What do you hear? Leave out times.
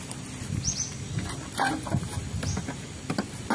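Rustling, scattered knocks and clinks of camping gear being handled, and feet moving over dry leaves and twigs.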